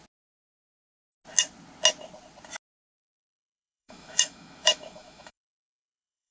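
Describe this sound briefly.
Pairs of sharp, ringing metallic clicks.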